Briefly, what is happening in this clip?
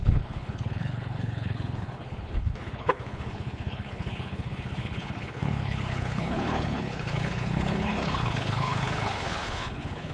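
Motorcycle engine running under the rider as the bike moves through traffic and slows.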